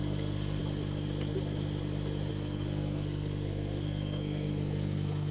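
Steady low hum with several held tones from the running equipment of a fish room full of aquariums.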